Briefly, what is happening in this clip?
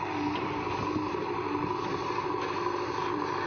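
JCB 3DX backhoe loader's diesel engine running steadily under load while it works its arm and stabilizers to climb out of deep mud.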